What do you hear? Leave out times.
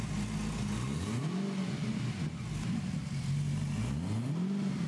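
Lazareth LM 847's Maserati 4.7-litre V8 idling steadily.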